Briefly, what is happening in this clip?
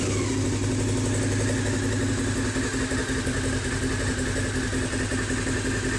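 Honda CB500 parallel-twin engine, a freshly fitted replacement on its first start, running through an IXIL Xtrem aftermarket exhaust with the dB killer fitted.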